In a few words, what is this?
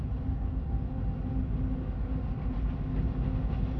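freight train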